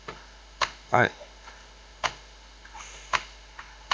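Four isolated, sharp clicks of keys being struck on a computer keyboard, spaced irregularly about a second apart.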